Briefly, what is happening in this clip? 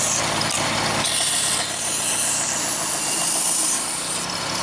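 A small 1/3 hp belt sander run off a 2000-watt inverter generator: a steady motor and belt hum, with a loud sanding hiss in long stretches and short breaks as a piece of plywood is pressed against the moving belt. An engine hum runs beneath.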